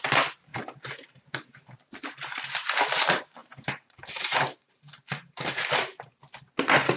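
Clear plastic shrink-wrap torn off a 2016-17 Upper Deck SP Authentic hockey card box and the cardboard box opened, its foil packs handled and stacked: an irregular run of crinkling and tearing.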